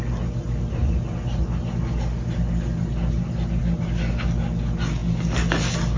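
Siberian husky nibbling and licking at its own fur, with soft mouth clicks that come thicker near the end. A steady low hum runs underneath.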